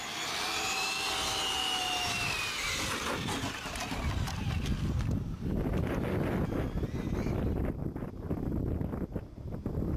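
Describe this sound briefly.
Radio-controlled cars racing on asphalt.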